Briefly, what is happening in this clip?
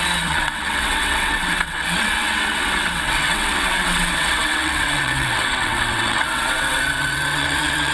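V6 race car engine heard from inside the cockpit at speed.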